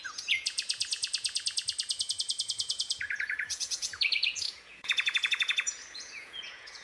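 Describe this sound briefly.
Sikatan londo, a flycatcher, singing loud, fast trilled phrases mixed with sharp high chirps.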